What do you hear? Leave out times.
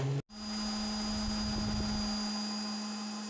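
Electric benchtop thickness planer running at full speed as a wooden board feeds through it, a steady motor-and-cutterhead tone whose pitch wavers slightly under load.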